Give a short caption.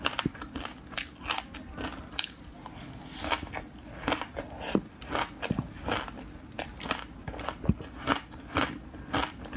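Frozen passion fruit pulp coated in buckwheat groats being bitten and chewed.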